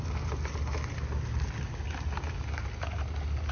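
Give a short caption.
Scattered crunches and light clicks on a gravel lane, over a steady low rumble.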